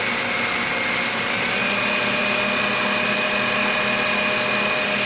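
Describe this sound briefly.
Electric drive motor of a radio-controlled model tugboat running with a steady whine, heard through the hull.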